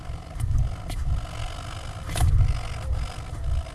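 Ballpoint pen scratching on printer paper in short shading strokes, with a dull low rumble underneath and a few sharper scratches about half a second, a second and two and a half seconds in.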